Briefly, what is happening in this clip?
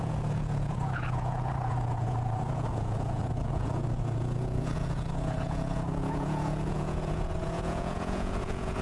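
Subaru WRX STi's turbocharged flat-four engine running hard on track, its pitch climbing several times as it accelerates through the gears, over heavy wind and road noise.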